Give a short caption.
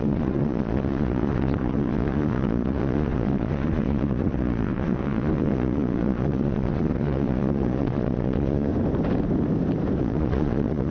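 Steady loud wind noise buffeting the microphone over a low rumble, unchanging throughout.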